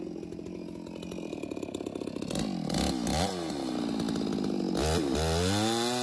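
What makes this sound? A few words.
chainsaw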